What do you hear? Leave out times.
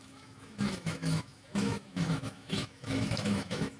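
A small child splashing and scooping soapy wash water in a plastic bucket with a measuring jug, in irregular stop-start splashes and trickles.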